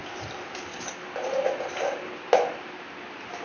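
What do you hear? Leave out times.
Scattered soft rustles and light clicks of a dog playing with an ice cream box held out by hand.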